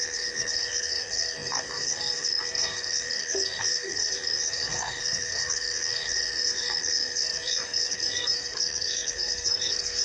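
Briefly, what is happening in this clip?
Night chorus of frogs and insects: a rapid pulsing trill high up and steady ringing tones.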